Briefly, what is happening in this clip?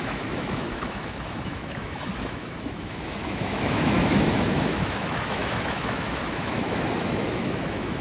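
Ocean waves breaking and washing onto the beach.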